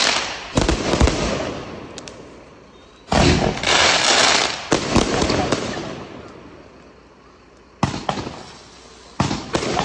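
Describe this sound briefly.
Fireworks going off in volleys.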